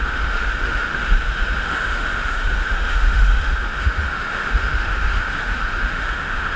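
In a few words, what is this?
camera handling noise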